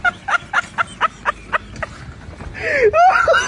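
High-pitched laughter in quick rhythmic bursts that tails off about a second in, then breaks out again, faster and louder, about two and a half seconds in.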